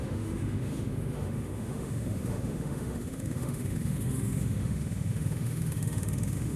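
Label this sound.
motorcycle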